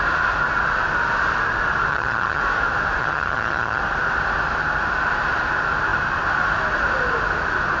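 Steady noise of airport fire engines running beside a burning airliner, with the fire and their pumps blending into one even din. A faint tone glides down and then back up near the end.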